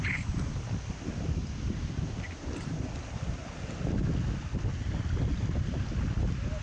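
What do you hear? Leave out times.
Wind buffeting the camera microphone in uneven gusts, over the rush of a shallow river.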